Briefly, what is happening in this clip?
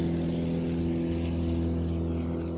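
CubCrafters XCub bush plane's engine and propeller, throttled up from idle.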